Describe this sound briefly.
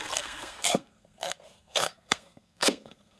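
Birds chirping.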